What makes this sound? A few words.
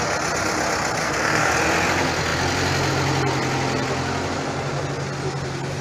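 minibus engine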